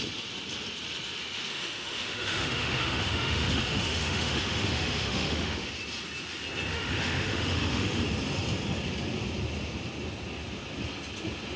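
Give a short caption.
Freight wagons of a Network Rail engineering train rolling past at close range: a steady rumble with wheels clacking over the rail joints and a high whine from the wheels.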